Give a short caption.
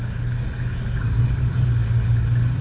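A steady low hum with a constant hiss over it, swelling and easing slightly but never stopping.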